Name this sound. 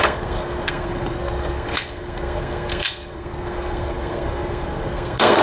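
pistol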